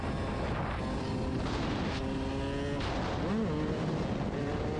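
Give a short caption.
Yamaha YZ125 two-stroke single-cylinder dirt bike engine, heard from the rider's seat, revving and shifting as it rides along the road. Its pitch climbs and breaks off again and again through the gears.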